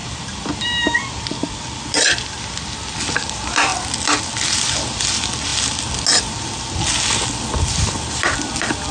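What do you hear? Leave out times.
Metal spoon scraping and clinking against a wide metal wok while fried rice is stirred and tossed, in irregular sharp strokes.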